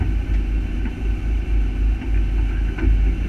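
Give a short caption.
Renault Twingo R1 rally car's four-cylinder engine idling low and steady, heard from inside the cabin, with a few light clicks.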